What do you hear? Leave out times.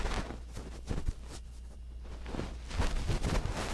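Cotton swab rubbing and scratching on the silicone ear of a 3Dio binaural microphone, as in ASMR ear cleaning.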